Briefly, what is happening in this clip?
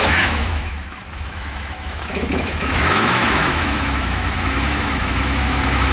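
A GM 3800 Series III V6 is cranked and started with its faulty MAP sensor unplugged.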